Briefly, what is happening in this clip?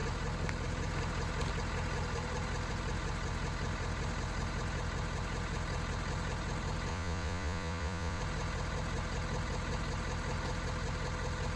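Ford 6.7-litre Power Stroke V8 turbodiesel idling steadily with a newly fitted cold-side charge pipe.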